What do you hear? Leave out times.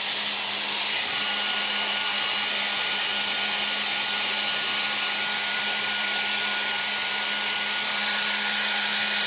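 Handheld hair dryer running steadily, blowing wet acrylic paint across a canvas: an even rush of air over a steady low motor hum and a faint high whine.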